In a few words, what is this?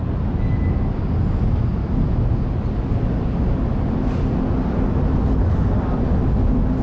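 bus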